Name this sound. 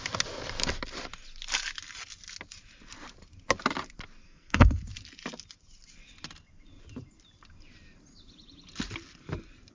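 crinkling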